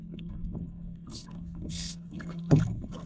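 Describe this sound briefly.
Small fishing boat on the water.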